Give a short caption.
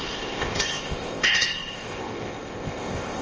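Stainless-steel saucepan handled on a glass cooktop.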